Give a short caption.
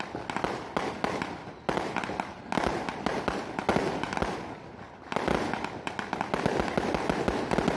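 Fireworks and firecrackers going off in a dense, unbroken barrage of bangs and crackles, the blasts overlapping with hardly a pause.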